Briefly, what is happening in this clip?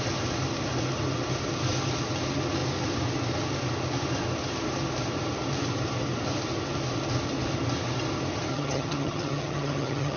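Chopped papaya leaves and fried anchovies stir-frying dry in a non-stick pan over a gas burner: steady sizzling with a silicone spatula scraping and tossing them around. A steady low hum runs underneath.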